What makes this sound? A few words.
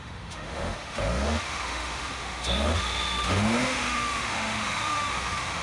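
car engine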